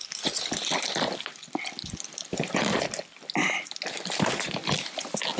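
Footsteps walking along a dirt road, irregular steps about one every half-second to second.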